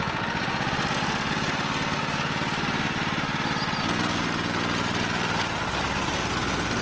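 Go-kart's small single-cylinder engine running just after a pull start, a steady mower-like note. About halfway through the note changes, and again a little later, as the kart is driven off.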